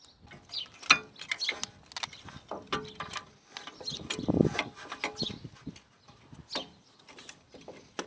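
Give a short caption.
Scattered metallic clicks and knocks as a steel C-clamp is fitted over a car's rear brake caliper and pads.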